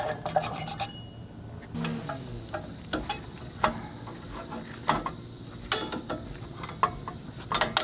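Steel tools clicking, scraping and clinking against the rear parking-brake shoe springs and hardware as they are pried off with a screwdriver. Irregular sharp clinks, with a quick cluster of them near the end.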